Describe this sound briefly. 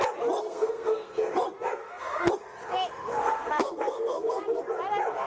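Several kennelled dogs barking and yipping over one another without a break.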